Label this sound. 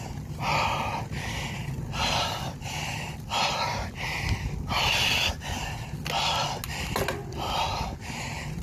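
breathing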